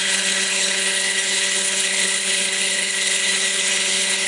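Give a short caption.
Kalt Baron α 60 model helicopter's O.S. .61 SX two-stroke glow engine running steadily.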